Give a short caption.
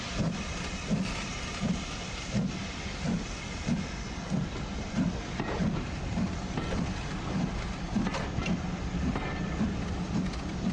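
LMS Stanier 2-6-0 Mogul steam locomotive 42968 starting its train from a standstill. A steady hiss of steam.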